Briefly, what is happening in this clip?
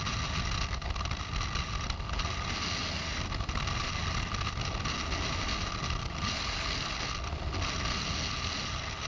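Freefall wind rushing over a skydiver's camera microphone: loud and steady with a deep buffeting rumble, jumping up in level just as the jumper leaves the aircraft door.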